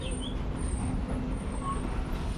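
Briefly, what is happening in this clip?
Steady rumble of passing road traffic, with vehicle engines and tyre noise.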